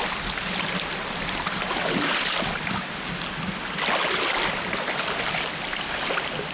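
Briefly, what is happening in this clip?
Wading through a shallow river: water sloshing and splashing at irregular steps over the steady rush of the flowing stream.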